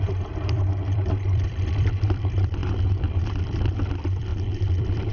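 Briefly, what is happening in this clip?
Mountain bike running fast downhill over a dirt and gravel trail, heard from a low-mounted action camera: a steady, loud rumble of knobby tyre on gravel and wind on the microphone, with the bike rattling over the bumps.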